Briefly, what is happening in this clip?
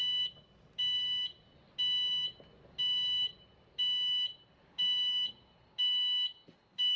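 Icon I60L electric golf cart rolling along, its running noise fading as it slows.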